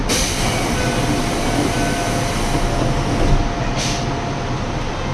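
Keikyu 1500 series electric train: a steady low rumble with a faint steady hum, and brief bursts of hiss just after the start and again about three and a half seconds in.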